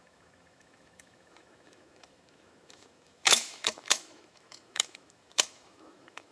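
Metallic clacks from a 1925 Winchester 16-gauge shotgun's action being worked by hand after a jam, as the shell is cleared and another is chambered. About six sharp clacks come over three seconds starting about halfway through, the first the loudest, then a few lighter clicks near the end.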